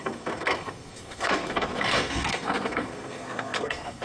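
A string of sharp clicks and knocks from a hotel room door and its latch as the door is opened, loudest about one and a half and two seconds in.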